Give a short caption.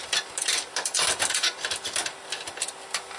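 Irregular light metallic clicks and taps of pliers doing up nuts on the metal chassis of a Sky+ HD receiver.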